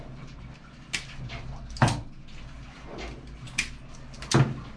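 A hand tool working on the stripped ends of a three-core 240 V cable: about five sharp clicks and snaps, spaced irregularly over a low rustle of handling.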